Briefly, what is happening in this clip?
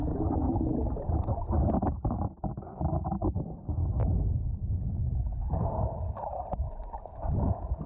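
Muffled underwater rushing and gurgling of water against a camera as a free diver swims over a reef.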